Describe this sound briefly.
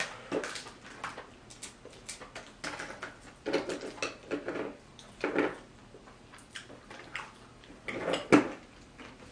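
Hands peeling and picking through boiled seafood: wet cracking and squelching of shells, with shells clicking against each other in a bowl. The sounds come in irregular bursts.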